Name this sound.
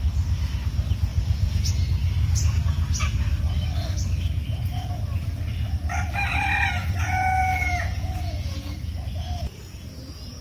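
rooster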